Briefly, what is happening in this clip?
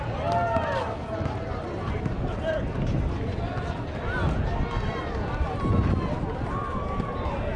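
Distant shouts and calls from players and spectators at an outdoor basketball game, over a steady outdoor crowd hubbub, with a few sharp knocks.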